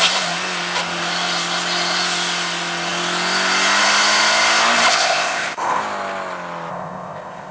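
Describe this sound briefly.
Puma Clubman race car's engine at full throttle, heard from onboard.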